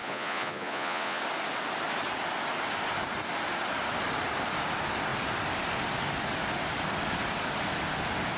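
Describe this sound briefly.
Water gushing at high pressure from a sheared fire hydrant, a steady rushing hiss.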